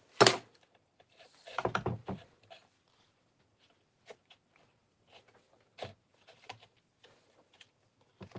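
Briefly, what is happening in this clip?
Hand-stitching a birch bark knife sheath: needles pushed through the bark and leather-sewing thread drawn tight, giving scattered rustles, scrapes and small clicks.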